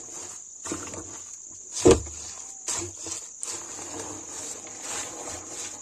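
Wooden stick pushing and pressing a drum full of wet leaves down inside a plastic drum: rustling strokes about once a second, with one loud thump a little over one and a half seconds in.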